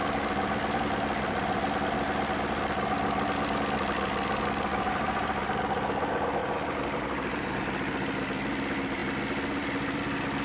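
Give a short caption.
OMC V-6 two-stroke outboard running at a steady idle with its cowling off.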